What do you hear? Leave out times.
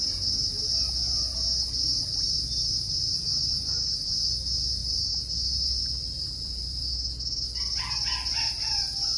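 Steady high-pitched trilling of insects throughout, over a low background rumble.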